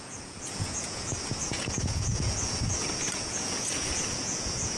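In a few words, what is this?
insect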